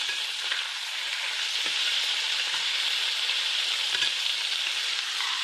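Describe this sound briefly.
Turkey liver searing in browning butter in a nonstick pan, a steady sizzle as it is pushed around the pan to build a crust.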